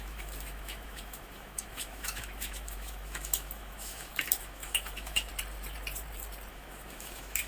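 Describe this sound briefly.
Eating by hand.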